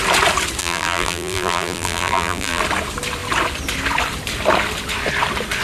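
Footsteps swishing through wet grass and shallow puddles, with small splashes, a step about every half second, fading as the walker moves away.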